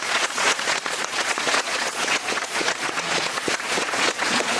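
Audience applauding: many people clapping steadily and densely together.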